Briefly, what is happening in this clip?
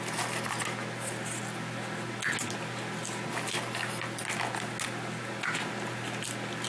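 A small dog crunching and chewing popcorn.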